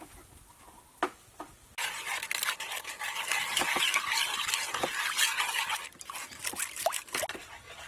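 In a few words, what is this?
knife chopping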